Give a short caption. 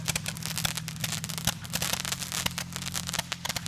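Roman candles firing, a dense run of sharp pops and crackles, over the steady running of an ATV engine.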